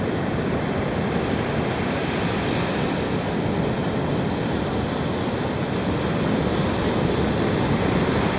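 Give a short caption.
Small waves breaking and washing up on a sandy beach.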